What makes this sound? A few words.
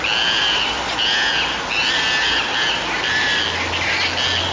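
animal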